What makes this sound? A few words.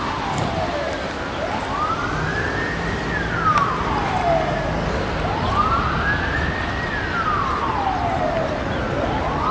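siren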